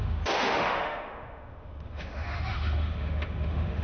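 A single shot from a Smith & Wesson .50-calibre revolver (the .500 S&W Magnum Model 500), about half a second in: one sharp crack whose echo in the indoor range dies away over about a second.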